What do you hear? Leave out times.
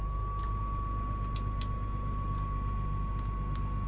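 Massey Ferguson tractor's diesel engine running steadily while driving, heard inside the cab.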